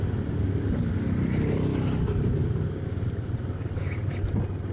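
Motorcycle engine running on the move, its pitch rising and falling briefly about two seconds in, with a sharp knock near the end.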